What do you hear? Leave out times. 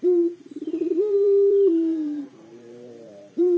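Puter pelung (long-voiced Barbary dove) cooing. Each call is a short note.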